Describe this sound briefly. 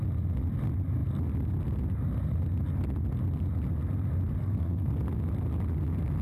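Longboard wheels rolling fast over asphalt: a loud, steady low rumble.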